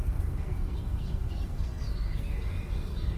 Via Evangelista Torricelli, Verona VR, Italia - Bees on the old railway
Walk along the old railway tracks transformed into a pedestrian path.
Veneto, Italia, 11 June 2021, 15:13